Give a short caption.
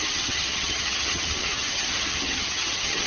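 Waterfall pouring over a cave mouth: a steady, loud hiss of falling water and spray.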